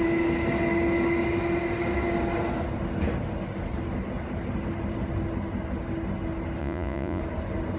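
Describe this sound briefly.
Class 319 electric multiple unit's traction motors whining under power, the whine climbing slowly and steadily in pitch as the train gathers speed, over the rumble of wheels on track.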